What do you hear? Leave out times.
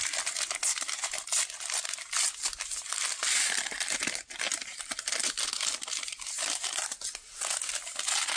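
Instant oatmeal packets crinkling and tearing as they are ripped open and emptied into a collapsible bowl: an irregular run of sharp rustles and crackles.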